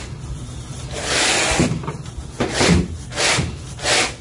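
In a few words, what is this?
carpet rake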